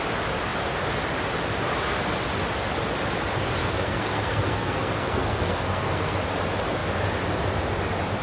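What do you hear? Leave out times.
Steady rushing of a waterfall, an unbroken wash of falling water.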